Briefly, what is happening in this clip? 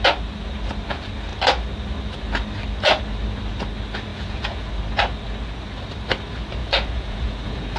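Kitchen knife cutting through tomato and knocking on a plastic cutting board.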